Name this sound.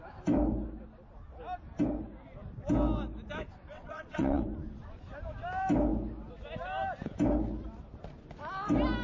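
drum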